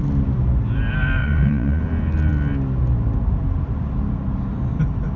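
2017 Honda Civic Si's 1.5-litre turbo engine running open, its exhaust disconnected from the front pipe, heard from inside the cabin while driving. Its low drone fades into a rough rumble near the start. A thin high whistle sounds for about two seconds, starting about half a second in.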